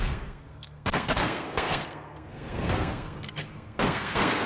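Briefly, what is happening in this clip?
Pistol gunfire in a film gunfight: many sharp shots in quick, irregular volleys, with two short lulls between them.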